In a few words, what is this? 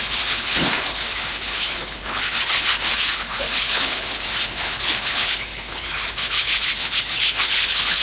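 wiping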